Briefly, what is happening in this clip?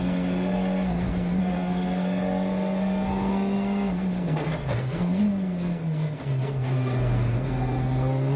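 Hyundai i30 N TCR's turbocharged four-cylinder engine at racing speed, heard from inside the cockpit: it climbs in pitch through the gears with several quick upshifts.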